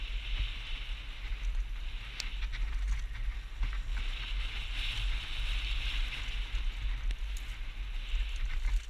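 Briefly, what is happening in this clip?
Wind buffeting an action camera's microphone on a fast mountain-bike descent, a heavy steady rumble, over the hiss of knobby tyres rolling on a dry dirt trail. The hiss swells and eases with the terrain.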